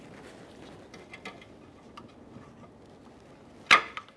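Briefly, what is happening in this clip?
Snap ring pliers working a steel set ring over the splined end of an intermediate shaft: faint metallic ticks and handling noise.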